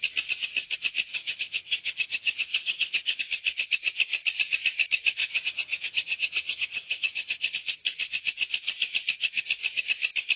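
Walang kecek (a bush cricket, or katydid, of the family Tettigoniidae) calling: a fast, even train of sharp, high-pitched stridulation pulses.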